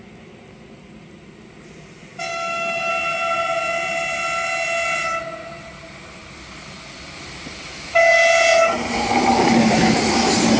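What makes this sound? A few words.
electric train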